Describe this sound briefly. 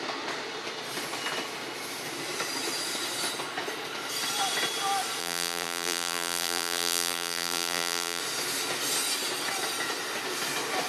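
A train running on the tracks: a steady rolling rumble with squealing wheels and the clack of wheels over rail joints.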